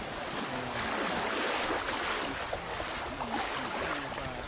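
Water rushing steadily along the hulls of a Leopard 48 sailing catamaran under way, with a louder splash of a passing wave about one and a half seconds in.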